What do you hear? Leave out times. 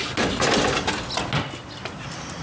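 Irregular thuds and knocks of a basketball bouncing on a concrete driveway and striking a hoop, about a dozen in all and spaced unevenly.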